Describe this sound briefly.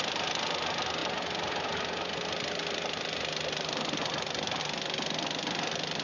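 Compact track loader's diesel engine running steadily under load as it pushes a pile of snow with a snow-pusher plow, with the blade scraping over packed snow.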